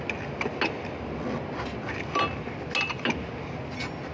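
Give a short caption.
Irregular metallic clinks and knocks of a long flat screwdriver levering in a Tokico brake caliper, pushing the caliper piston back, over a steady low background hum.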